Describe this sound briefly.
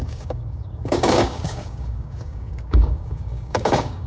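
Groceries being loaded into a car's cargo area: plastic bags rustling in a dozen short, irregular bursts, with a few dull thuds as items are set down, over a steady low outdoor rumble.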